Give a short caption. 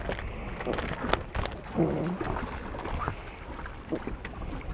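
Wind and water around a stationary fishing boat, with scattered light clicks and knocks of fishing gear and the boat.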